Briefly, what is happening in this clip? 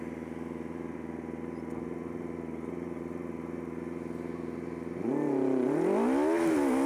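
2004 Subaru Impreza WRX STI's turbocharged 2.5-litre flat-four engine, heard from outside at the front wheel. It runs steadily at low revs.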